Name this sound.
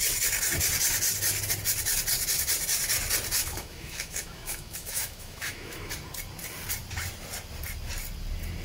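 grater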